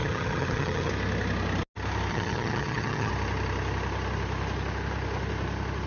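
Powertrac tractor's diesel engine running steadily as it works a rotavator through flooded paddy mud. The sound cuts out for a moment about one and a half seconds in.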